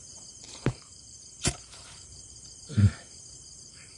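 Two sharp clicks about a second apart, then a soft low knock, as dry grass kindling and a lighter are handled at a clay charcoal stove. Crickets chirp faintly and steadily behind.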